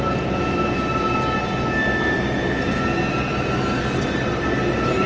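Steady drone of running industrial machinery: a low hum with several steady high-pitched whining tones on top, unchanging throughout.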